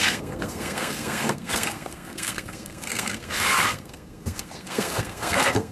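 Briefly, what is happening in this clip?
Plastic wrapping crinkling and cardboard packaging scraping and rustling as a heavy boxed stove is unpacked, with irregular handling knocks.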